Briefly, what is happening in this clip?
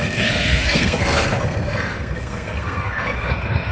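Arrma Kraton 6S V4 RC monster truck running at a distance on loose dirt.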